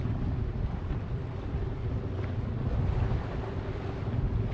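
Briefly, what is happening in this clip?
Boat motor running steadily at slow trolling speed, with a steady hum, water washing past the hull and wind buffeting the microphone.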